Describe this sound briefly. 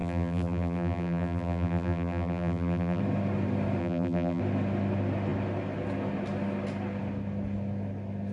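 Hoover front-loading washing machine running during a suds-lock, with a steady low motor or pump hum and water sloshing in the drum.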